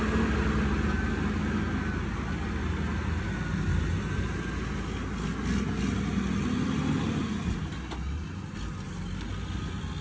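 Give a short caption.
Heavy diesel engine of a loaded tri-axle dump truck pulling away and driving on a dirt haul road, its note rising and falling as it gathers speed.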